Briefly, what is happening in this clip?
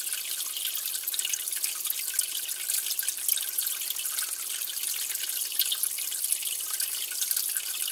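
Water in an aquarium trickling and splashing steadily, a continuous hiss dotted with many small drips.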